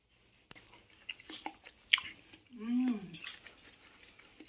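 A person chewing a bite of green melon whose flesh is still firm and crisp, giving small wet crunching clicks. A short hummed voice sound comes about three seconds in.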